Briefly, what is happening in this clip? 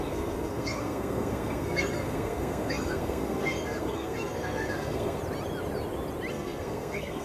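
Gulls calling: bursts of several quick, high calls, each falling in pitch, with fainter calls scattered between, over a steady background rush.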